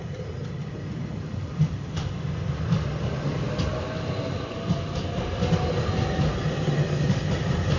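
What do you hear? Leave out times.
JR Hokkaido 789 series electric train pulling away from a standstill and gathering speed. A low rumble grows steadily louder, and a whine from the electric traction motors rises in pitch. Wheels click over the rail joints.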